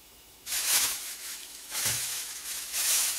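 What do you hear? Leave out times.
Thin plastic produce bags crinkling and rustling as groceries are unpacked, with a few soft thumps of produce being set down on the counter.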